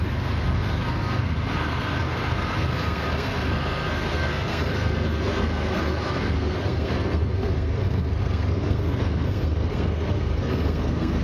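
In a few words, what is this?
freight train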